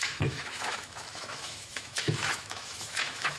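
Papers rustling and pages being turned at a desk, with two soft thumps, about half a second and two seconds in.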